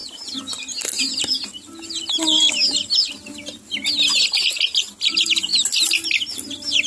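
A flock of young chicks peeping while they feed: many rapid, high, falling peeps, growing thicker about four seconds in, with softer low clucking underneath.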